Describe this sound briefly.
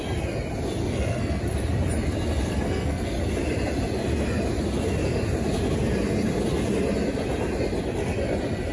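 Double-stack intermodal train's well cars rolling past at speed: a loud, steady rumble of steel wheels on rail.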